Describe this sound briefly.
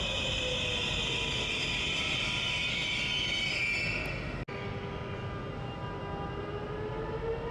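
Electric train in the tunnel, its rumble growing and its motor whine sliding in pitch.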